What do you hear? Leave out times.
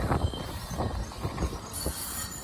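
Blackpool tram running on its rails: low rumbling with repeated knocks and a thin, high wheel squeal.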